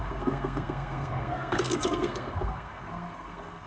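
Handling noises of the engine oil dipstick being drawn from its tube and wiped with a cloth rag: a short click at the start and a second cluster of clicks and rustling just under two seconds in.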